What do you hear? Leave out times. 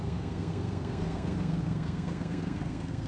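An engine running steadily at low speed: a continuous low drone.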